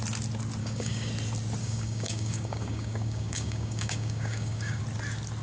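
Labradoodle puppies eating and lapping at a stainless steel bowl, with small wet mouth sounds and a few sharp clicks against the metal. A steady low hum runs underneath.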